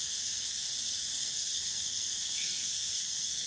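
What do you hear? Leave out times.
A steady, high-pitched insect chorus drones without a break. Three short falling chirps cut through it.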